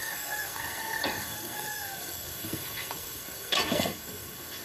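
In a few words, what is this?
rooster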